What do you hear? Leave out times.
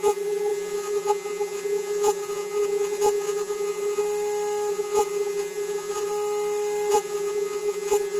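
Water-cooled 2.2 kW Chinese CNC router spindle running steadily as it mills an aluminium block, giving a constant high whine.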